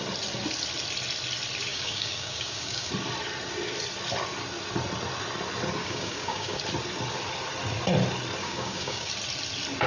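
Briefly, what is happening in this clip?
A bathroom tap running steadily into the sink.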